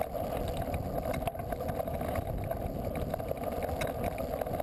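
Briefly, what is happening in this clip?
Knobby-tyred off-road bike riding a rough, stony dirt trail: a steady drone with frequent knocks and rattles from the bumpy ground.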